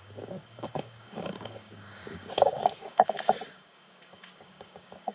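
Irregular scuffing, scraping and light knocks of a person shifting about on the dirt floor of a crawlspace, loudest about three seconds in. A low steady hum stops about three seconds in.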